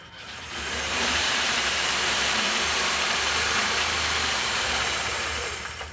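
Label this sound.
quilting machine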